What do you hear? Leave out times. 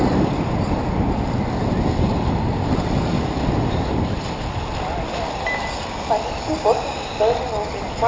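Wind rumbling on the microphone.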